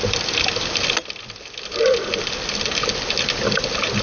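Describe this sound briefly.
Water churning and gurgling around an underwater camera that is moving with a diver's fin, with bubbling in uneven bursts.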